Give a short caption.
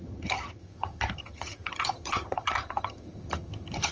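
Sheet of origami paper crinkling and crackling as fingers press and crease it into folds: a string of short, crisp crackles, in clusters rather than one steady rustle.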